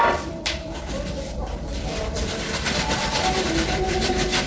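A sharp clink with a brief ringing tone just after the start and a lighter click under a second later, then a steady scraping rub from about halfway through.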